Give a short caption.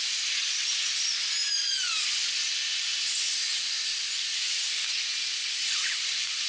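Soap foam in buckets fizzing and crackling as its bubbles burst: a steady high hiss with scattered sharper crackles and clicks.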